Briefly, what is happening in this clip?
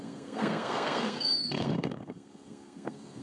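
Wind buffeting the microphone on a moving speedboat, over the rush of the boat's motor and water.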